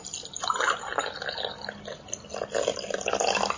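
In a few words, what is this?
pouring coffee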